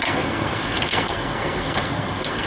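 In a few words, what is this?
ratchet wrench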